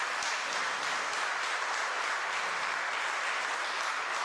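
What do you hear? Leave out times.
Audience applauding, many hands clapping at a steady, even level.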